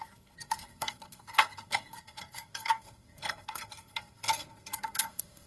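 Irregular light metallic clicks, a few a second, some with a brief ring, as an Allen key is turned in short strokes to unscrew a bolt from an electric scooter's hydraulic disc brake caliper.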